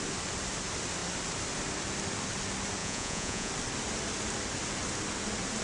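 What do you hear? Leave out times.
Steady rushing of a flash-flood torrent of muddy water, a continuous even noise of floodwater from a cloudburst.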